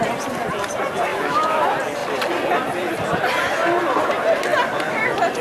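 Background chatter of many voices talking over one another, with no single voice standing out.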